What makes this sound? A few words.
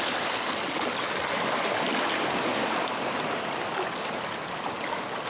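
lake water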